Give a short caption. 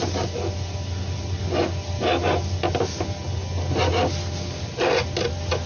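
Microfiber cloth rubbing and wiping along a glossy black ABS plastic trim piece in short, irregular strokes, buffing off a flashed ceramic coating.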